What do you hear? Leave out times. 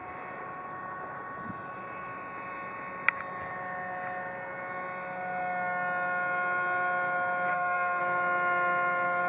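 Electric motor of a foam Depron RC F-22 Raptor model jet whining in flight.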